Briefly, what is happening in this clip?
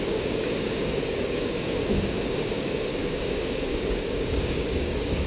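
Log flume water rushing steadily along the ride's trough, a loud even rushing noise with a low rumble under it.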